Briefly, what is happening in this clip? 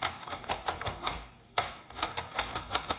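Raw sweet potato being sliced on a Mueller mandoline: each stroke across the blade gives a crisp scraping click.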